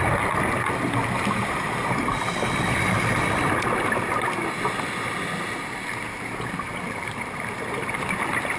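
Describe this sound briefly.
Underwater noise heard through a waterproof action-camera housing.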